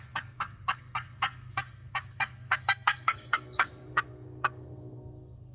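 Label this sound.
wild turkey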